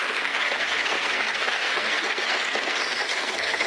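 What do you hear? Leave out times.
Large crowd applauding and cheering, a steady wash of clapping with voices shouting through it.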